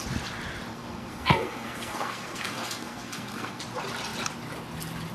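Water splashing and sloshing in a plastic kiddie pool as a Siberian husky puppy plays in it, with scattered small splashes and one short vocal cry about a second in.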